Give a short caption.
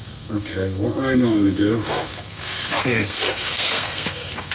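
A man's voice at intervals, too indistinct to be transcribed, over a steady high hiss, with a few sharp clicks or knocks.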